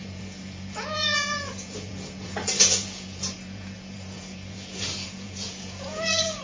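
A domestic cat meows twice, a drawn-out meow about a second in and a shorter one near the end. A sharp knock between them is the loudest sound, over a steady low hum.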